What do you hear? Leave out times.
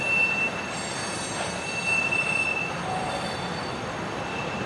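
Freight train of loaded tank cars rolling through a tight curve, the wheels squealing against the rails over a steady rolling rumble.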